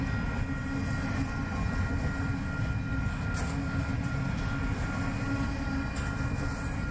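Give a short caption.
Double-stack container well cars of a freight train rolling past close by: a continuous heavy rumble of steel wheels on the rails, with a faint steady high-pitched squeal from the wheels running through it.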